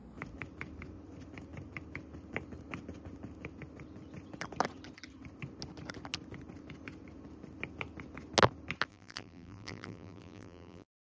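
Wooden skewer pricking holes in a baked sponge cake: a run of irregular light taps and pokes, a few a second, with a louder cluster near the end, over a faint steady hum. The sound stops abruptly shortly before the end.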